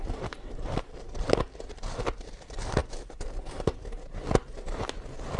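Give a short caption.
Soft crushed ice being bitten and chewed close to the microphone: a dense run of crunches.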